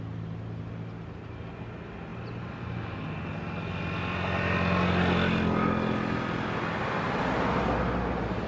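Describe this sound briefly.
Road vehicles passing close by one after another, each a swell of engine and tyre noise that rises and fades.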